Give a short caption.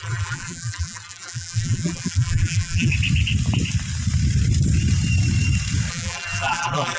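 Road bike's rear freehub ticking as the rider coasts.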